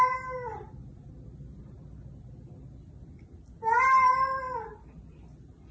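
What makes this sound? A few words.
cat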